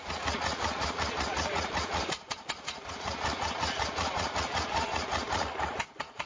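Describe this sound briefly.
Deutz stationary diesel engine running cold just after starting, firing unevenly.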